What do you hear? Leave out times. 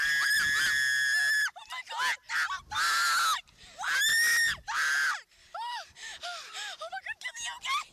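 Two girls screaming over and over on a Slingshot reverse-bungee thrill ride.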